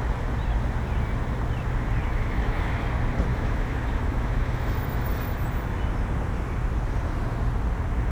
Binaural: Heard the bells at 3pm, ate a gut busting meal of Mexican food across the street then set up to record them as they chimed for 4. Restaurant employee carting a trash can on a dolly, plus cars bells and birds.
CA14 omnis > DR100 MK2
12 January 2013, 15:15